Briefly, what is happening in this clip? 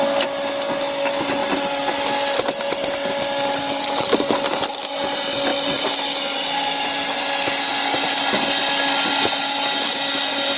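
A steady mechanical hum and whine heard underwater, its higher whine slowly rising and falling, with scattered short clicks and knocks throughout.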